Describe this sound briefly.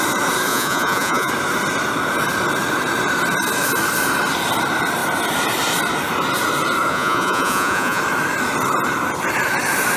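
Two gas torches burning steadily on a copper tube coil: a hand-held oxyhydrogen torch fed by a water-electrolysis generator and a blue-flame pencil torch, together making a continuous loud rushing hiss.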